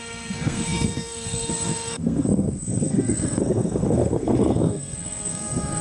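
Brushless electric motor and propeller of a homemade foam delta-wing RC plane whining in flight, with gusty wind noise on the microphone. The sound changes abruptly about one and a half seconds in, after which the whine drifts slowly in pitch.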